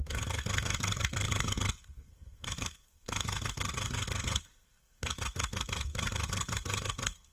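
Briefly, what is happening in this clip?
M4-style airsoft electric gun firing full-auto, a rapid mechanical clatter in four bursts, three of them long and one short, with light scuffs and knocks afterwards. The sound is muffled by the camera's waterproof case.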